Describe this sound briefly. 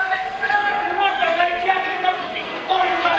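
Men shouting from the sidelines of a wrestling match, several drawn-out yells one after another, ringing in a gymnasium.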